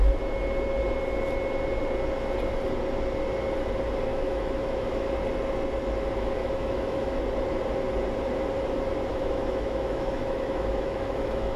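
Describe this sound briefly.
Xserve G5 cluster node's cooling fans running with a steady whirring whine. The pitch drops and settles just as it starts.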